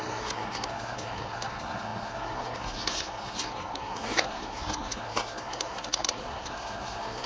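Scattered sharp clicks and taps over a steady low background rumble, typical of handling noise on a handheld camera.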